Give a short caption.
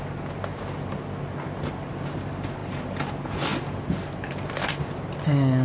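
Scattered faint rustles and light knocks of paper and cloth being handled: sheets of paper lifted and set down and a fabric towel spread out on a wooden tabletop.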